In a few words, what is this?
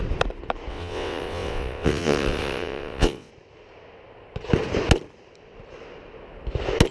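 pistol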